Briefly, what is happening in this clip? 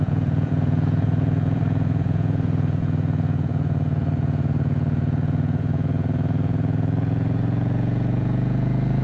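KTM 790 Duke's parallel-twin engine running through a Leo Vince aftermarket exhaust while the bike is ridden: a steady engine note whose pitch slowly rises and falls.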